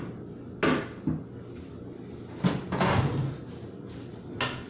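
Kitchen clatter: about six separate knocks and clunks of things being moved and set down at the counter, each dying away quickly, the loudest near the start, about half a second in and about two and a half seconds in.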